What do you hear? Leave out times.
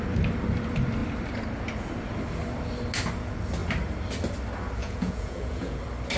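Steady low hum of a train standing at a platform.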